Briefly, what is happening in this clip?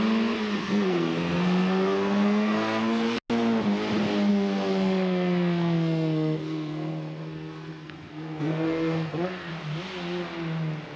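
Hillclimb race car engines revving hard and falling back through gear changes as the cars accelerate up the hill, the pitch climbing and dropping again and again.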